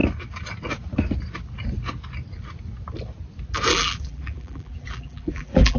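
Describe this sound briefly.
Close-up mouth sounds of a person chewing barbecued skewer meat: soft, wet clicks and smacks that keep going, with a few louder bites and crunches along the way.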